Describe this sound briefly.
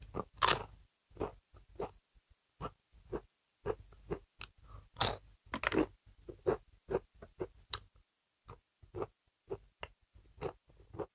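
Crisp papad being bitten and chewed close to the microphone: a string of sharp crunches.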